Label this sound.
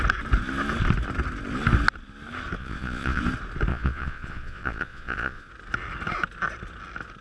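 dirt bike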